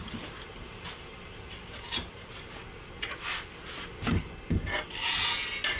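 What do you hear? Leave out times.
Knife blade scraping across a wooden cutting board, sliding chopped chicken pieces off.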